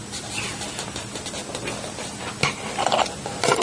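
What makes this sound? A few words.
marker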